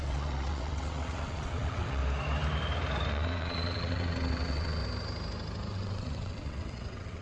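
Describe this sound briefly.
Tow truck's engine idling steadily.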